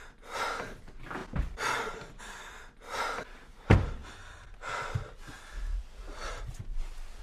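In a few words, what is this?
breathing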